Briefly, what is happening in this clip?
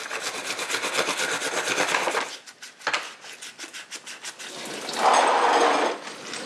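Small steel motorcycle exhaust clamps, bolts and clip nuts being handled and taken apart on a metal workbench.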